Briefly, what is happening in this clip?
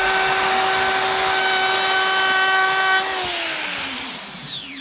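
DeWalt plunge router with a round-over bit running at full speed, a steady high whine as it cuts along the edge of a wooden board.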